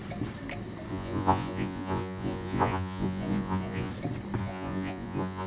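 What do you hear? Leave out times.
Hands kneading soft dough on a floured wooden board: irregular squishing, pressing and small taps.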